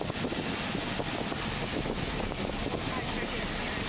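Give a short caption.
Steady road and wind noise inside a moving car's cabin, driving on a rough rural road.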